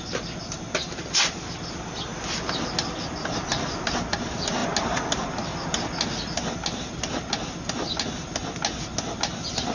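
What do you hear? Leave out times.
Hand-work on a stripped scooter engine unit: scattered clicks, knocks and rubbing of metal parts as its rear wheel and belt-drive pulleys are handled and turned.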